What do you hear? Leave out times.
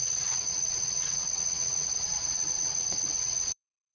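Steady high-pitched chorus of forest insects, a continuous shrill with a thin unwavering tone above it, with a few faint rustles.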